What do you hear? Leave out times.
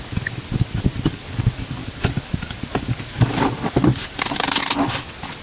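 Needle-nose pliers picking at hardened tan glue inside a computer power supply: irregular small clicks, taps and knocks. The heat-darkened glue is brittle and crumbles out as it is nibbled away.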